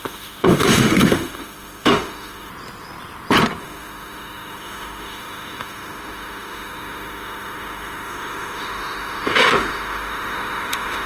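Knocks of timber and metal as a sawn log and the saw carriage are shifted on an aluminium chainsaw-mill frame. A quick cluster of knocks about a second in is the loudest, with single knocks near two and three seconds in and another about nine seconds in.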